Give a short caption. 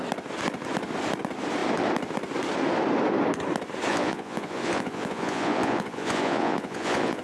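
Fireworks display going off without pause: a dense, irregular string of sharp bangs from firework batteries and aerial shells, over a continuous crackling rush.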